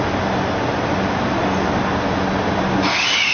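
JR Central HC85 hybrid diesel-electric train pulling out, its engine running with a steady hum. About two and a half seconds in, a sudden louder hiss sets in with the whine of the Toshiba VVVF inverter and permanent-magnet traction motors, falling in pitch.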